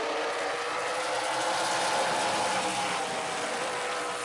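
A pack of stock car engines running together as the field comes past under the green flag, a dense buzzing drone that swells about two seconds in and eases slightly near the end.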